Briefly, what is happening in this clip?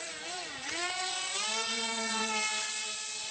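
RC model jet's motor whining in flight, its pitch swinging up and down as it manoeuvres and passes.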